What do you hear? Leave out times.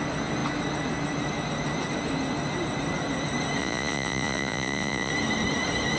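Electric multiple unit running along the platform: a steady rumble with a faint high whine, growing gradually louder.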